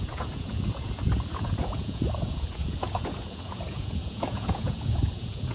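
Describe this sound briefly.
Choppy high-tide water lapping against a floating pontoon, with many small irregular splashes, over a low wind rumble on the microphone.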